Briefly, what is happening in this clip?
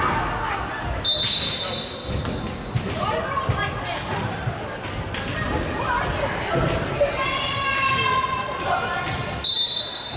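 Short, high, steady whistle blasts, four of them, from the volleyball referee, amid girls' voices calling out and a ball bouncing on the hardwood gym floor, all echoing in the large gym.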